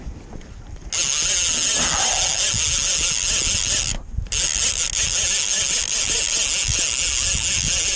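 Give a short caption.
Fishing reel cranked steadily to bring in a hooked lake trout on lead core line, its gears whirring.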